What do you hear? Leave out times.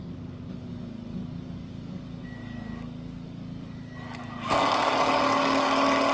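Cordless power driver running a screw into the wooden frame of a solar panel mount.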